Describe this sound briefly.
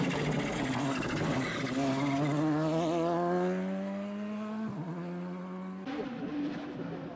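Rally car engine driven hard.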